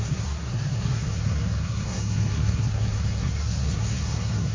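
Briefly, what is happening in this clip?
A steady low rumbling hum with an even loudness.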